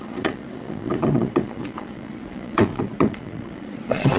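Clicks and knocks of a small 3D-printed plastic mount being handled and fitted onto a 3D printer's frame: scattered taps, two sharp knocks about three seconds in and a cluster of clicks near the end.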